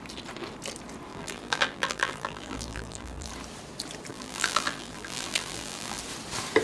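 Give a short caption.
Close-miked eating: chewing, crunching and mouth clicks from people eating KFC fried chicken and fries, with scattered short sharp clicks throughout.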